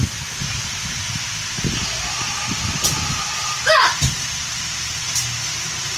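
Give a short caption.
Dogs play-fighting and mouthing each other.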